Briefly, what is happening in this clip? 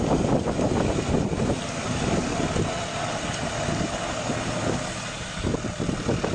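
John Deere tractor's diesel engine running under load, with the tractor-driven Shaktimaan rotavator churning wet mud and water in a flooded paddy field.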